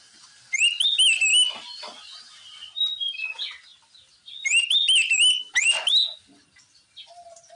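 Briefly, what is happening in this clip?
Oriental magpie-robin (kacer) singing.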